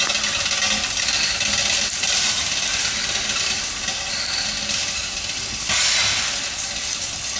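Horse-drawn forest plough working through dry beech leaf litter and soil: a continuous crackling rustle with scattered sharp clicks from the plough and harness, easing slightly as the team moves away.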